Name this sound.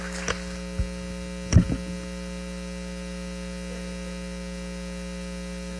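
applause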